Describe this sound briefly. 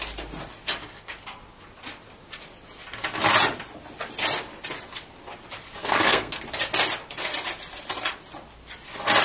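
Paper book pages being ripped out and torn in half by hand.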